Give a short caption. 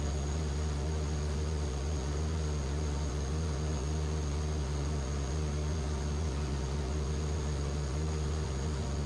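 Van's RV-7A's piston engine and propeller droning steadily, heard inside the cockpit in level cruise flight, with a thin steady high whine above the drone.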